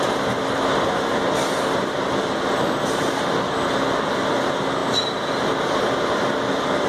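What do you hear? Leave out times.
Automated brick-handling machinery and roller conveyors in a ceramic brick plant running steadily, with a constant hum and scattered short clacks and knocks.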